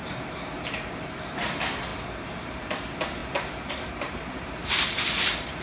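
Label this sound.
kitten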